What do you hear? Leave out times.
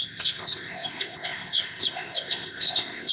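Domestic chickens: chicks peeping in many short, rapidly repeated high chirps, mixed with hens clucking.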